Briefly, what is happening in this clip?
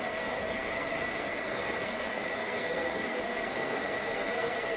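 Drilling machine running, its twist drill cutting into a steel ring under coolant: a steady machine hum with a constant high-pitched whine.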